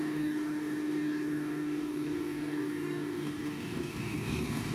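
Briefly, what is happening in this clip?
Twin-turbocharged 5.4-litre V8 of a Ford GT running on a chassis dyno. For the first part it holds steady revs while a high whine falls in pitch.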